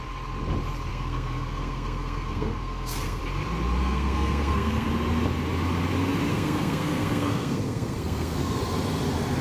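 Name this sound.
garbage truck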